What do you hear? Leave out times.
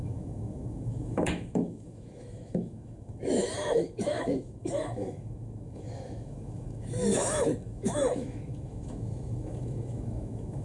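Billiard shot on a five-pins table.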